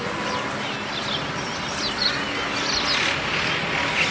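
Several birds chirping: short calls that slide up and down in pitch, busier near the end, over faint steady background noise with a low hum.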